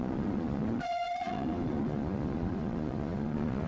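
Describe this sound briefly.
Large diesel locomotive running loudly as it rolls slowly past at close range.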